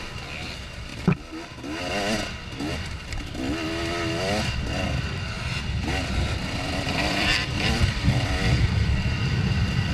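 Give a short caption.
2014 KTM 250 XC-W two-stroke dirt bike engine under hard riding, its revs repeatedly rising and falling back as the throttle is worked.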